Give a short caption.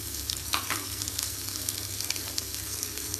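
Sliced onions dropped into hot oil in a nonstick kadai, sizzling steadily as they begin to fry.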